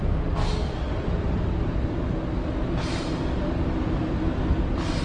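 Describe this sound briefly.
Steady low rumble of vehicle traffic.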